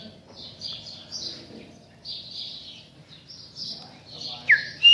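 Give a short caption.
Chopi blackbirds calling: a steady run of quick high chirps.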